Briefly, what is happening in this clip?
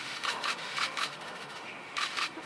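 Camera shutters clicking in two quick bursts of four or five clicks each.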